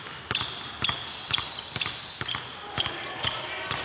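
Two basketballs pounded hard on a hardwood gym floor in a pound dribble, a sharp bounce about every half second, with short sneaker squeaks as the players step.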